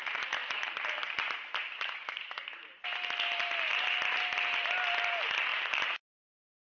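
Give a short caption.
Audience applauding with sustained clapping from many hands.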